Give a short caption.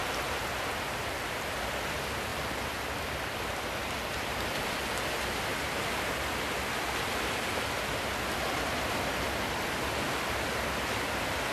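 Sea surf washing in a steady, even rush of noise.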